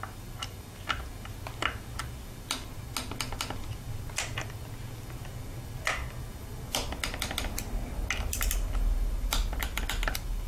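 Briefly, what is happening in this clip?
Ratchet wrench clicking in short quick runs, mixed with scattered light metallic clicks and taps, as the small bolts of the cam sprocket bolt covers are run down.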